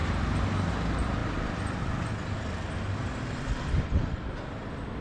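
Motor vehicle running on the road: a steady low engine and road rumble that eases off gradually, with a short knock about four seconds in.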